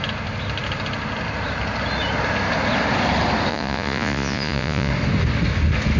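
Vehicle noise as a car moves slowly toward a flatbed recovery truck to be loaded: a steady low rumble that grows a little louder around the middle, with a few low thumps near the end.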